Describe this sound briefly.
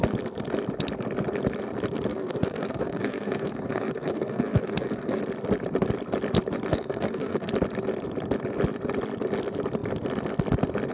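Bicycle riding over cobblestones, the wheels and frame rattling and juddering on the setts and shaking the action camera on its mount: a dense, unbroken stream of knocks over a steady drone.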